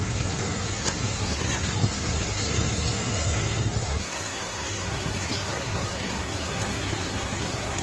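Steady rush of a stream, with scattered light crackles of a wood fire. A deeper rumble under it drops away about halfway through.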